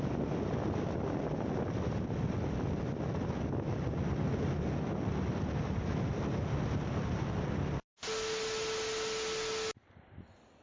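Wind rushing over the microphone of a motorcycle riding at speed, with a low engine drone underneath. About seven and a half seconds in it cuts off, and a TV-static glitch effect with a steady beep tone follows for under two seconds.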